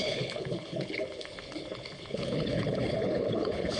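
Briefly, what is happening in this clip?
Scuba regulator breathing underwater.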